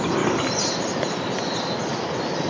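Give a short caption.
Outdoor ambience with birds chirping in the background.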